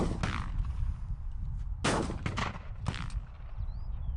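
12-bore over-and-under shotgun shots at clay targets: a loud shot right at the start and a fainter one just after, then two more loud shots about a second apart, around two and three seconds in. Each report cracks sharply and dies away over a steady low rumble.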